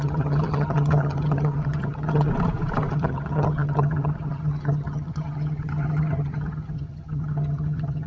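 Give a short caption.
Thousands of water-gel beads (Orbeez) squishing and spilling out of a cut-open rubber balloon into a glass bowl. They make a dense run of small wet clicks and patters as they roll against each other and the glass, over a steady low hum.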